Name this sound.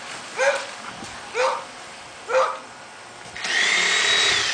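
dog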